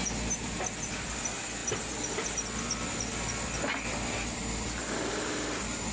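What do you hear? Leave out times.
Large shop-built disc sander running while the edges of a wooden box are pressed against the spinning abrasive disc: a steady scraping hiss of sanding over a low motor hum, with scattered sharp clicks as the box is shifted on the table.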